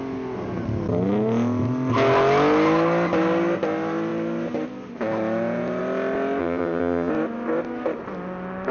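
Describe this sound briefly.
Car engines running hard at full throttle, rising in pitch through each gear and dropping at every shift, over several runs cut one after another.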